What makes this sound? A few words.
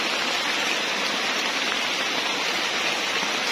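rain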